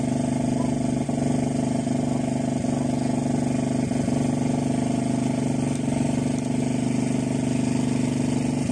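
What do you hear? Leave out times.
An on-board engine running steadily at a constant speed: a loud, even drone whose pitch does not change.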